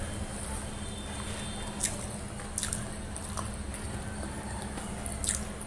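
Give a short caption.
Close-miked eating sounds from fried fish and rice eaten by hand: fingers tearing and handling the fish on a steel plate, and wet chewing and lip sounds. Scattered sharp clicks and small squishes sit over a steady low hum.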